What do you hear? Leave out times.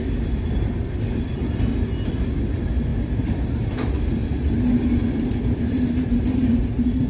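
An Indian Railways express, an electric locomotive hauling passenger coaches, running past with a steady rumble of steel wheels on the rails.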